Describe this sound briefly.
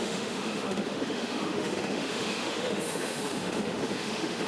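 CSX intermodal freight train passing at speed: a steady loud rush of wheels on rail, with a recurring clickety-clack as the wheels cross rail joints.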